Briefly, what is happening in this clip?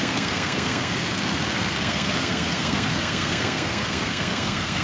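Steady rain falling, a constant hiss of water.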